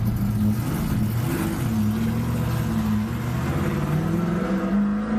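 Stock car V8 engines running in pit lane, their pitch rising and falling as the car ahead pulls away.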